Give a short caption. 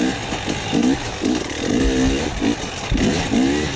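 Enduro motorcycle engine heard from on board, revving up and down again and again as the throttle is opened and shut through a tight, rough dirt track.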